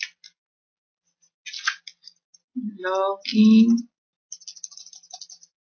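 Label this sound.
computer keyboard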